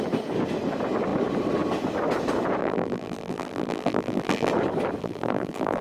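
Steady running noise of a steam-hauled passenger train heard from a coach window: wheels rolling on the rails, with a few sharp clicks from the track around the middle.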